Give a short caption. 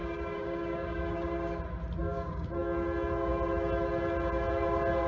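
A CSX GE diesel freight locomotive's air horn sounds several long blasts and a short one as it nears the grade crossing, in the standard crossing pattern.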